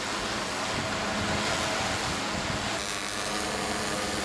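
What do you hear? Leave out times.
Six-rotor drone (hexacopter) flying overhead.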